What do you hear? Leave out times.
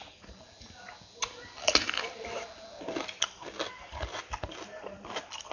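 Close-miked eating: crisp bites and crunching of raw cucumber, with chewing and the small wet clicks of eating rice by hand. The clicks come irregularly.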